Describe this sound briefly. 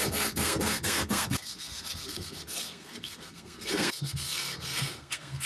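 Green scrubbing pad rubbing a finish restorer into a wooden wardrobe panel.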